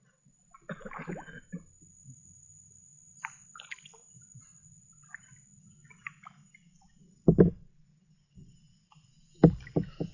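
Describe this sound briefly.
Kayak paddle strokes: the blades dipping and splashing in the water.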